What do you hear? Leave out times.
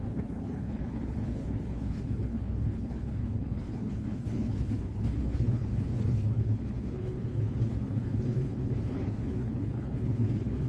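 Tatra T4R tram running along its track, heard from inside the passenger car: a steady, loud low rumble of wheels and running gear, with a few faint knocks.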